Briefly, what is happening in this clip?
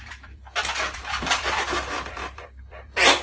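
Latex balloons rubbing and scraping as they are handled, with a felt-tip marker scratching on the balloon as a face is drawn, in short irregular bursts with quiet gaps between.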